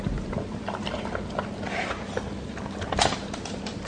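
Goldendoodle eating moist homemade dog food from a metal bowl: faint, irregular wet chewing and smacking sounds.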